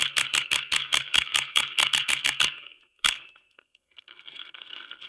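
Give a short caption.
Paintball marker firing.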